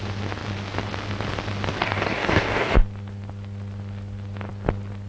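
Film transfer noise from a silent newsreel with no soundtrack: faint hiss and scattered crackle over a low hum. A loud click comes about three seconds in, after which only a fainter hum remains, with one more small click near the end.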